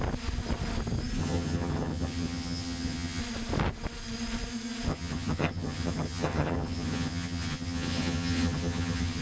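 DJI F550 hexacopter's motors and propellers humming steadily in flight, the pitch shifting slightly as it holds position, heard through the onboard GoPro with heavy wind buffeting the microphone.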